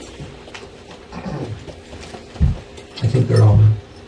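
Brief pitched vocal sounds: a short falling one about one and a half seconds in, and a louder low one held for most of a second near the end. Between them there is a single low thump.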